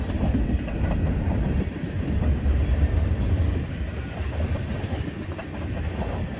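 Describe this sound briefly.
Long freight train of hopper and tank cars rolling past close by: a steady rumble with the rapid clickety-clack of wheels over the rail joints.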